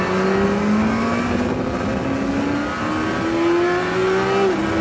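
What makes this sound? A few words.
motorcycle engine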